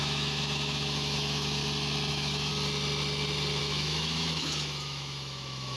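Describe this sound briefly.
John Deere 5039D tractor's three-cylinder diesel engine running steadily under load, pulling a disc harrow through dry soil.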